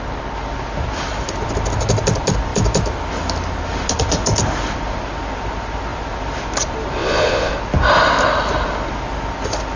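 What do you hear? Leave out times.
Laptop keyboard typing in two short bursts of key clicks.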